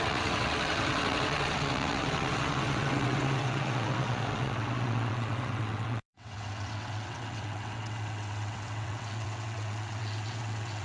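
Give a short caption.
Diesel engine of a pneumatic-tyred road roller running steadily close by, louder and hissier as the machine works past over gravel.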